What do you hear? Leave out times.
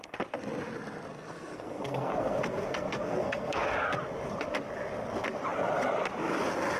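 Skateboard wheels rolling hard over rough concrete and asphalt, close up. The rolling is broken by many sharp clacks and knocks as the board is popped, hits the ledges and lands.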